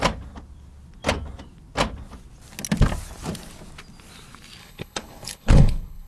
Sound effects > Vehicles
Car Doors Opening and Unlocking
Just opening and closing the doors on a car, as well as locking and unlocking it. Recorded with a 1st Generation DJI Mic and Processed with ocenAudio
door, shut, lock